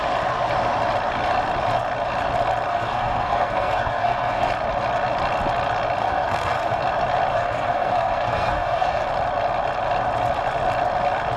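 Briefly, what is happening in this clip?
Wind rushing over a handlebar-mounted action camera's microphone on a moving bicycle, mixed with tyre and road noise. The noise is loud and continuous.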